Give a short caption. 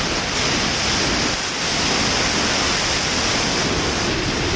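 Steady rush of airflow buffeting a wing-mounted camera on an Ikarus C42 ultralight in flight: loud, even wind noise on the microphone, with the engine and propeller lost in it.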